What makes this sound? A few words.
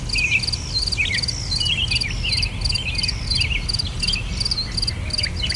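birds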